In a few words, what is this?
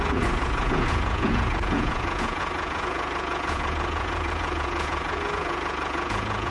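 motor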